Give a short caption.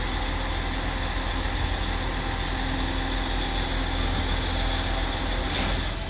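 Diesel engine of a DAF CF recovery truck idling steadily at close range.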